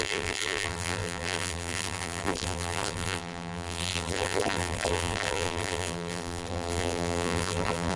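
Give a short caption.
Hand tools and metal parts of an air-conditioning unit being worked on: irregular clicks, knocks and scrapes, over a low steady hum.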